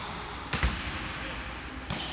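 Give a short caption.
Volleyball being hit and bouncing on a hard sports floor in a large, echoing gym: a string of sharp smacks.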